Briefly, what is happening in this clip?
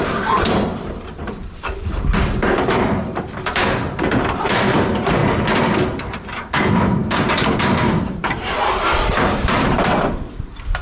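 Scrap steel clanking and scraping as a heavy steel plate and lengths of pipe are handled and shoved into a pickup bed already loaded with scrap metal.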